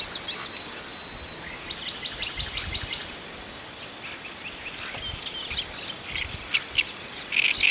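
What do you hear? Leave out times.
Small songbirds singing.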